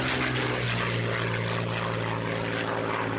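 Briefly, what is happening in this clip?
Propeller-driven aircraft engine running with a steady drone.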